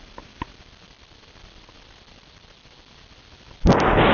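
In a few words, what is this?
microphone handling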